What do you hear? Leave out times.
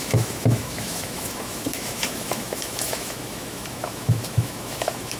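Gloved hands handling a camera body while pressing its new top-LCD cover glass into place: scattered small clicks, taps and plastic rubbing, with a few louder knocks of the body being set or turned.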